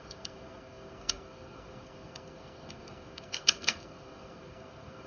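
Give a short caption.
Stainless-steel folding camping utensil set handled by hand.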